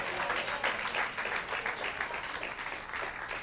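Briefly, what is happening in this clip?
Congregation applauding.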